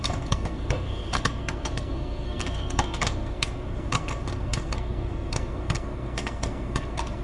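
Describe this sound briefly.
Popcorn kernels popping inside a frying pan under a glass lid: a fast, irregular patter of small pops.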